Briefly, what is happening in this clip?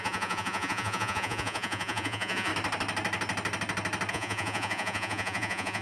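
Hydraulic rock breaker on a Tata Hitachi excavator hammering rock in a rapid, continuous rattle of blows, stopping briefly a few times. The excavator's engine hums steadily underneath.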